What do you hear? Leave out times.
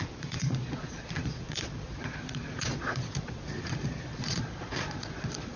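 Small, irregular metallic clicks and scrapes of a steel lock pick working the pins inside an old Taylor padlock's keyway while a tension bar holds light turning pressure.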